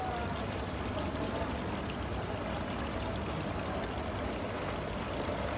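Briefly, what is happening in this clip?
Small decorative rock fountain, with water pouring steadily from a spout into its pool and splashing.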